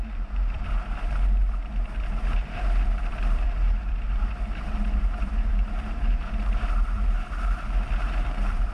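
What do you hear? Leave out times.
Car driving at road speed: steady engine and tyre noise under a heavy, constant low rumble of wind on the microphone.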